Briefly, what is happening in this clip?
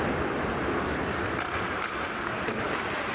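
Ice hockey rink noise during play: a steady wash of skate blades on the ice and arena echo, with a few faint knocks.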